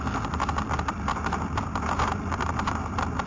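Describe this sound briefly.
Onboard sound of an open-wheel hill-climb race car running hard up the course: loud engine and wind roar, with the engine note falling several times as the revs drop.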